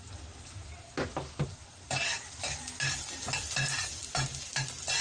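Chopped garlic sizzling in hot oil in a stainless steel saucepan while a spoon stirs it, clinking and scraping on the pan. The sizzle and clinks grow louder about one and a half seconds in, the clinks coming about three times a second.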